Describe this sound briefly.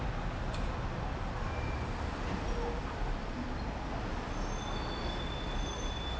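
Steady city road traffic running past, with a constant low rumble.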